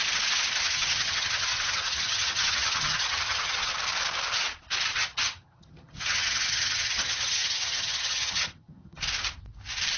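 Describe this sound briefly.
Sheet of 120-grit sandpaper rubbed by hand over a ceiling.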